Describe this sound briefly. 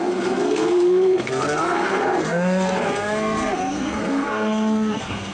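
A herd of African buffalo lowing.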